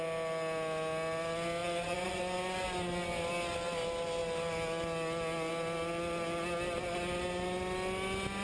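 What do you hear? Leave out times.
Yamaha 100cc two-stroke racing kart engine at full throttle, heard on board the kart.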